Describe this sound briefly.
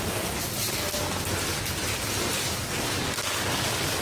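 Plastic snack packets rustling and crinkling as they are handled at a shelf, with a few sharper crinkles, over a faint low hum.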